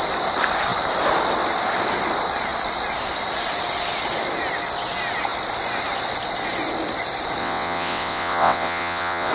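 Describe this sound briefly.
Steady high-pitched chirring of crickets, a summer insect chorus, heard faintly throughout.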